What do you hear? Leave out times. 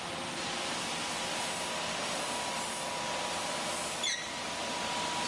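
Steady rushing hiss of running shrink-packaging machinery.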